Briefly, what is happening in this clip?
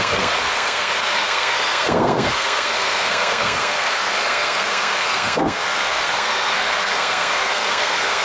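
Steady rushing airflow noise in a Boeing 737 cockpit on approach.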